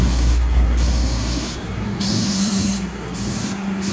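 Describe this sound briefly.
Aerosol can of starting fluid sprayed around a tire bead in about seven short hissing bursts, to bead the tire by ignition.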